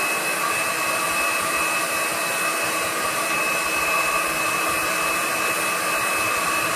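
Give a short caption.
Black & Decker heat gun running steadily, its fan blowing hot air with a constant high whine to melt the wax cappings off a honeycomb frame.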